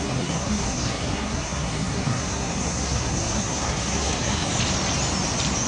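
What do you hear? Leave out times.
Steady outdoor background with a low rumble, over which a large flock of small birds flying overhead makes a faint, continuous high chatter, with a few single chirps standing out.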